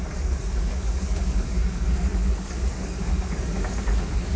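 Steady low rumble from an oil-fired 1882 Baldwin narrow-gauge steam locomotive standing in steam, heard from its tender, with a constant hiss over it.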